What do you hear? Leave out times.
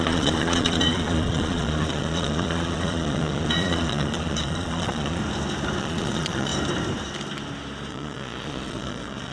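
JCB Fastrac 2155 tractor's diesel engine running steadily under load as it pulls a four-furrow plough through the soil.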